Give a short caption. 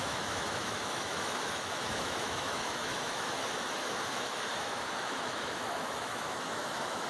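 Heavy rain and floodwater rushing through a flooded street, a steady, even roar of water.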